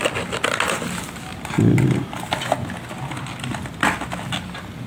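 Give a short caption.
Cardboard retail box of an external hard drive being handled and opened by hand.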